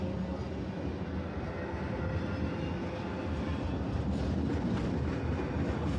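Freight train of autorack cars rolling past close by: a steady rumble of steel wheels on rail, with occasional clicks from wheels over the rail joints, swelling a little in the second half.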